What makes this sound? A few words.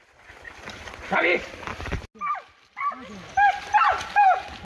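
dog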